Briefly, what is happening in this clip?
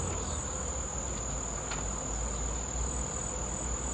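Insects trilling in one unbroken, high-pitched tone, with a low rumble underneath.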